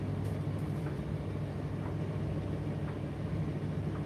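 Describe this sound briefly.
Indesit IDC8T3 condenser tumble dryer running: a steady hum from its motor and fans as the drum turns.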